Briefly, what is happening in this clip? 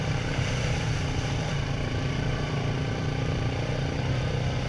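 Quad ATV engine running steadily under way, a low even drone.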